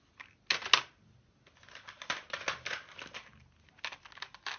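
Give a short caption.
Hard plastic pen cases being handled and set into a clear plastic organizer drawer.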